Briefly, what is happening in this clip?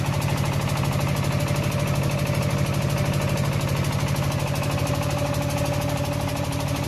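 Boat engine running steadily, a low even drone with a knocking beat.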